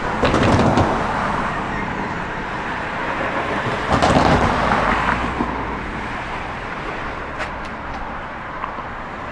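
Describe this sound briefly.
Road traffic: three vehicles pass one after another, each a swell of tyre and engine noise that rises and fades.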